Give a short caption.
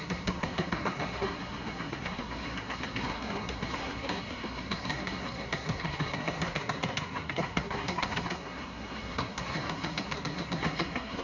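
Several hydraulic excavators running their diesel engines, with a dense, continuous rapid clatter of their demolition attachments breaking and crushing concrete rubble.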